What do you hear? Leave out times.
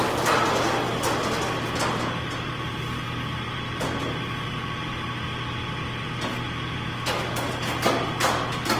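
Hammer blows on a steel band saw blade at a filing bench: a single loud ringing strike.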